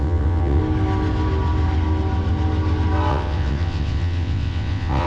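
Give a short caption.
Amtrak GE Genesis diesel locomotives pulling a passenger train past, the horn sounding a chord over the low rumble of engines and wheels.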